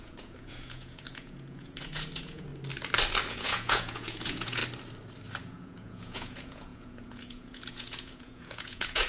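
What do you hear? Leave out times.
Foil trading-card pack wrappers crinkling as Donruss Optic baseball packs are slit open and emptied one after another.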